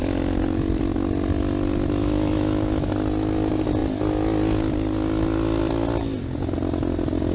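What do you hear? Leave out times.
Yamaha Warrior 350 ATV's single-cylinder four-stroke engine running under way, its note climbing and dropping back several times as the quad is ridden along a dirt trail, over steady wind and trail noise.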